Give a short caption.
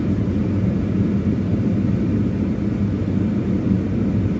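Car's air-conditioning fan blowing hard inside the cabin over the steady low hum of the running engine, cooling down the sun-heated car.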